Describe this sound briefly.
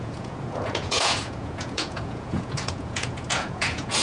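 Soft handling noises: a scatter of small clicks, knocks and rustles as a person rummages for and picks up a photograph.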